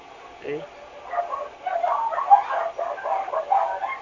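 A quick run of short, high-pitched, overlapping yelps and whines from an animal, starting about a second in and running on without a break.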